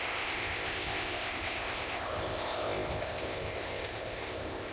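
A pack of NASCAR Cup Series stock cars passing at speed, their pushrod V8 engines making a loud, steady, dense mix of engine noise.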